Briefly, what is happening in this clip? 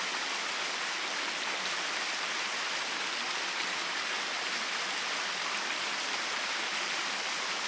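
Steady rushing of a mountain stream cascading over rocks in small waterfalls: an even, unbroken hiss of falling water.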